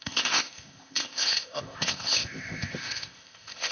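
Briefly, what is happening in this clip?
Short-handled hoe chopping into dry, packed earth.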